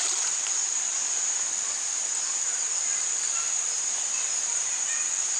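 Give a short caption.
Insects droning steadily at a high pitch.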